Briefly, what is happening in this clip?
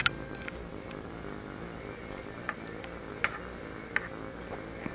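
A cat pawing and biting at a grooming brush: scattered light taps and clicks.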